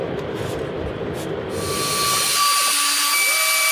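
Makita trim router on a CNC machine spinning up together with a dust-extraction vacuum about two seconds in, settling into a steady high-pitched whine over a rushing hiss.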